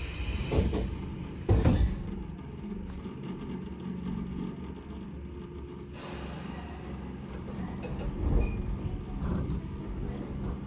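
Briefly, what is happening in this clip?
Inside a Tobu 10030 series electric train: a two-note falling chime and a hiss of air.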